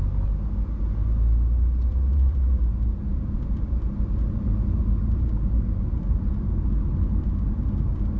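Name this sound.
car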